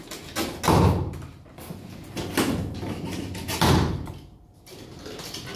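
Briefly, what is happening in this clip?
Large cardboard carton being handled, with rustling and scraping of cardboard and plastic strapping bands, and sharp snaps as the bands are cut through.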